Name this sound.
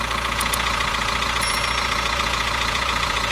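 van engine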